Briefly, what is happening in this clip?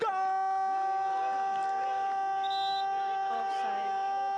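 Football commentator's long, drawn-out goal cry.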